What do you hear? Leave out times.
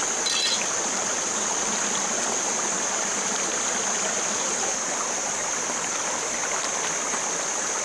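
Shallow rocky stream running steadily, with a steady high-pitched tone over the water throughout.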